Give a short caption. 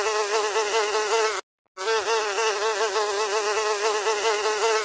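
Housefly buzzing in flight, a steady drone whose pitch wavers up and down. It comes in three stretches separated by short silences.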